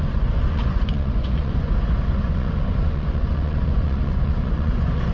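Semi truck's diesel engine idling with a steady low rumble, heard from inside the cab.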